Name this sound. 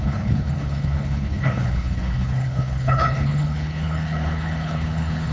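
engine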